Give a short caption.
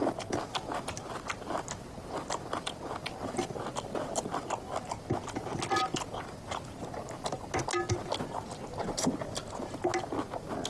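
Close-up chewing and biting as a person eats chicken curry and rice by hand: a dense, irregular run of wet mouth clicks and smacks.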